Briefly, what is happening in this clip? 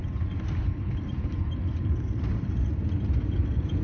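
Cabin noise of a Boeing 787 landing and rolling out on the runway.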